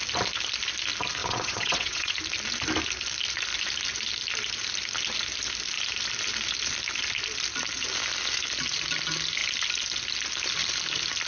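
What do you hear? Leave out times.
Panko-breaded mozzarella corn dogs deep-frying in hot oil in a cast-iron skillet: a steady, dense crackle and sizzle, with a few sharper clicks scattered through it.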